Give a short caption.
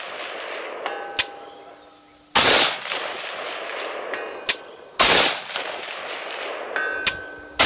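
An ATI Alpha Maxx AR-15 rifle fires .223 rounds.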